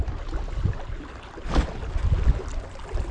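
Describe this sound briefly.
Small mountain creek running over a shallow gravel riffle, with wind rumbling on the microphone.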